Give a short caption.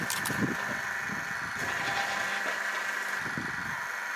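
Motor of a firewood saw-and-splitter machine running steadily with a constant hum, while wood knocks and cracks as pieces are cut, split and dropped.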